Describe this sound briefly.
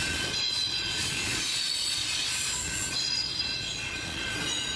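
Double-stack container freight cars rolling past, their steel wheels squealing steadily on the rail over the rumble and clatter of the train. Swells of rushing noise come as each car passes.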